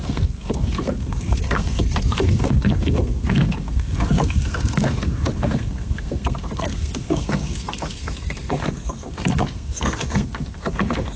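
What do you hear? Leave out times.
Small waves lapping and slapping against the hull of a small aluminium boat.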